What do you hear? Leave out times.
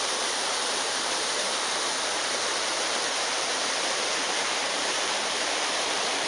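Steady, loud rush of a tall waterfall and its rocky cascades pouring onto rocks.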